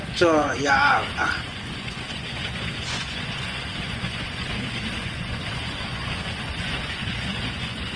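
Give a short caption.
Steady crunching and scraping of a reindeer sledge caravan moving over snow: wooden sledge runners and hooves on the snow crust.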